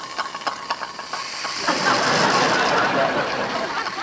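A dental instrument hissing in an open mouth, with light clicks at first, then louder and rougher about two seconds in.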